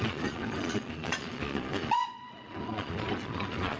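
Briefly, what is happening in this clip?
Narrow-gauge steam locomotives and wooden coaches moving at low speed, with a dense run of clicks and knocks from wheels and couplings over the rail joints.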